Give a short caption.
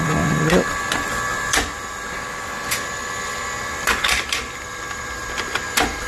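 Steady electrical whine and hum, with several pitches held level, from a running heat-pump setup and its variable-frequency drive. Several sharp irregular clicks sound through it.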